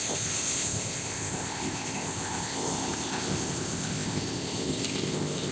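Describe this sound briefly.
Road traffic: a Hino diesel truck running as it drives past on a wet road, with motorbikes passing. The noise is a steady, even rumble and hiss.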